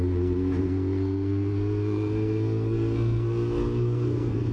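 Yamaha YZF-R6's inline-four engine pulling in gear, its pitch rising slowly for about five seconds, then easing off near the end, heard from the rider's helmet.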